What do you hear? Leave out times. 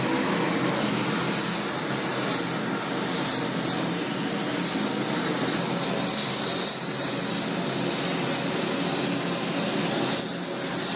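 Gas torch flame running with a steady, loud hiss as it heats metal parts.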